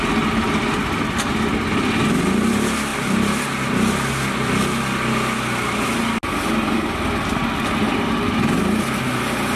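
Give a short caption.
Small engine of a homemade mini tractor running steadily, revving up and dropping back several times as the tractor, stuck in mud, strains to drive out.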